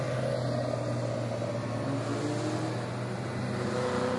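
Engines of small classic hill-climb race cars accelerating uphill as they pass one after another, the engine note steady at first and rising in pitch in the second half.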